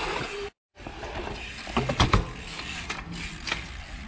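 BMX bike on a concrete skatepark: tyres rolling and the rear hub's freewheel ratcheting as it coasts, with a cluster of sharp knocks about two seconds in and a few lighter ones later. The sound cuts out completely for a moment just under a second in.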